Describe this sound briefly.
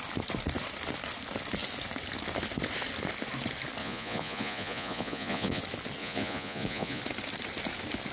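Steady rain falling on wet ground: a fine, even hiss with scattered, irregular louder drop ticks.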